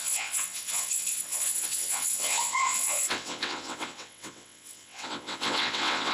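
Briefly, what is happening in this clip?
Small dogs excitedly waiting for a treat: scattered clicks of nails on a tile floor and a few short rising whines.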